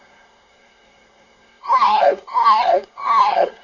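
Microsoft Excel's Classic feedback sound scheme: a short falling tone that glides down in pitch, played three times about 0.7 seconds apart starting about two seconds in, with a fourth beginning at the end, each confirming an edit to the worksheet.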